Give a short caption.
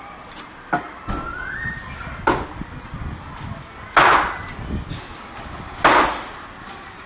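Axe splitting wood by hand: two lighter knocks.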